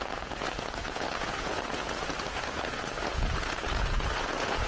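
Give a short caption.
Heavy rain falling steadily, a dense patter of drops on surfaces.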